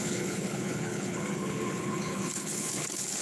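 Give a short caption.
Automatic tunnel car wash heard from inside the car: water spraying and the hanging soft-cloth curtain strips swishing and slapping over the car, on top of a steady machine hum.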